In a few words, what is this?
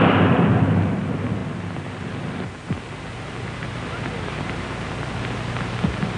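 rumble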